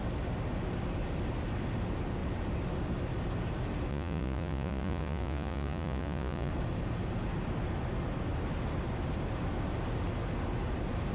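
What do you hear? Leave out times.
Multiple C-class diesel-electric locomotives working a coal train, heard close up from the side of a locomotive: a steady, loud rumble of engines and wheels on rail. Thin, high wheel squeal rings over it as the train rounds curves.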